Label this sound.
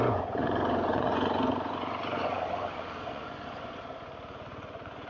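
motorcycle engine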